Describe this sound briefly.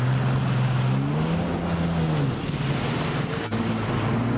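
Yamaha jet ski's engine running at speed over the rush of water and spray.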